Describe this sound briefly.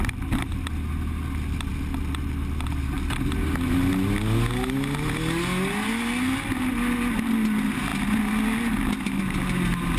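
Legend race car's four-cylinder Yamaha motorcycle engine heard from inside the cockpit: it revs up steeply.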